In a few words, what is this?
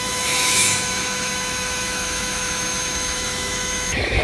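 aircraft hydraulics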